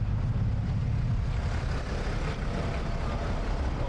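City street ambience: a steady low rumble of traffic under a faint hiss.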